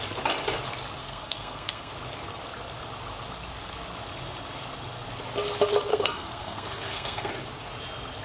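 Battered cauliflower fritters sizzling steadily in hot oil in a kadai. They are fried crisp and being lifted out. A wire mesh strainer clinks and scrapes against the metal pan a few times, loudest in a short burst of metallic clatter about five and a half seconds in.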